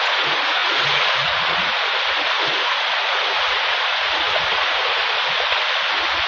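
Shallow water rushing steadily down a smooth, sloping rock face: a continuous even splashing hiss that holds the same level throughout.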